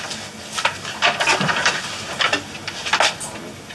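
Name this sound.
kitchen handling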